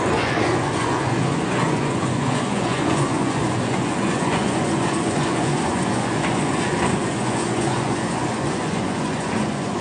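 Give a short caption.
Puffed-snack production line machinery running: a loud, steady mechanical rattle and rumble, with corn puffs tumbling against a rotating stainless-steel drum.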